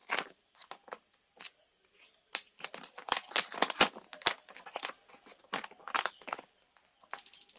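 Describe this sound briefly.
Clear vinyl film crinkling and rustling as hands move it around over a plastic goggle lens, in many short, irregular crackles.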